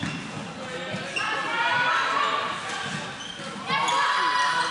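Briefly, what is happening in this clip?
Live floorball play in a large sports hall: players' voices calling out over the echoing room, with scattered sharp knocks from sticks and the plastic ball.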